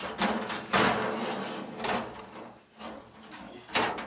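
A metal rack-mount network switch is slid onto a metal cabinet shelf, scraping for a couple of seconds with a few knocks. The scrape is loudest about a second in.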